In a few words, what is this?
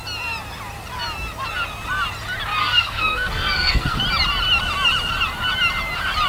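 geese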